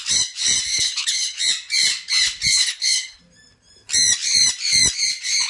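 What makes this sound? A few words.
parrot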